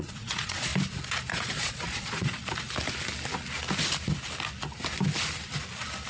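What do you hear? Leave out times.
Bubble wrap crinkling and rustling as hands handle it and pull it off packaged albums, with frequent sharp crackles.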